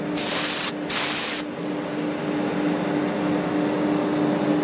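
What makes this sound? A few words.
electric motor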